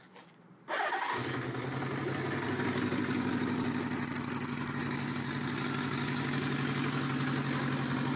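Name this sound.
motorcycle engine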